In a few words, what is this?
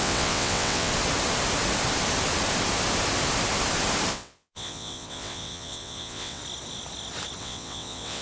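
static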